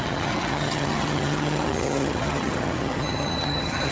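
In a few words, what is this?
vehicle engine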